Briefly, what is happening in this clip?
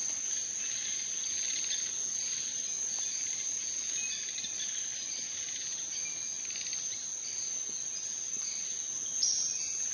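Rainforest insects droning steadily at a high pitch, one continuous chorus.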